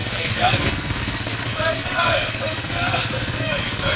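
Suzuki four-wheeler's engine running steadily at low revs as the ATV wades through deep, muddy water, with voices calling out over it.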